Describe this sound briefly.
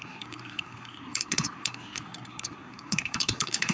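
Typing on a computer keyboard.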